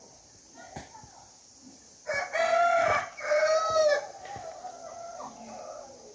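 A rooster crows once, about two seconds in: a loud, pitched call of about two seconds in two parts, trailing off into fainter notes.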